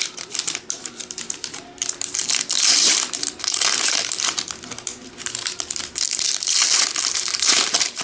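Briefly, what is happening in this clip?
Foil wrappers of Topps Chrome baseball card packs crinkling and tearing as they are ripped open and pulled apart by hand, with several louder rips.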